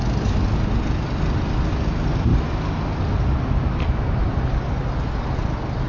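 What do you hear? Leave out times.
Road traffic.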